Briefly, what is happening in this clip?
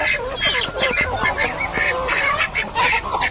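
Village chickens clucking as they peck feed from a plastic tray, with quick pecking taps throughout.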